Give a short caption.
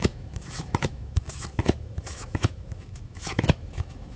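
2002 Fleer Triple Crown baseball cards being flipped through one at a time in the hands: a run of short, irregular flicks and slides of card stock.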